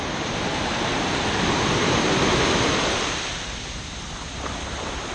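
Ocean surf washing up a sandy beach: the rush of a breaking wave's foam swells, then eases off about halfway through.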